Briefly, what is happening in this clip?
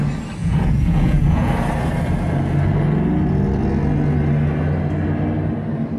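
Film car-chase soundtrack played loud through a Klipsch THX Ultra 2 home-theatre speaker system and heard in the room: a supercharged car engine running hard.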